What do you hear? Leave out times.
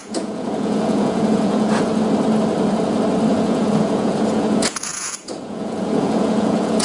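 MIG welder arc crackling and buzzing as short welds are laid along an overlapping sheet-metal lap seam.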